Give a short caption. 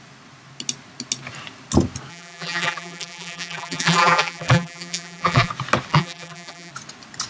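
Computer keyboard typing and mouse clicks, in short irregular runs of taps with pauses between them.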